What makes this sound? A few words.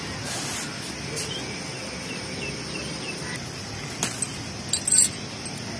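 crow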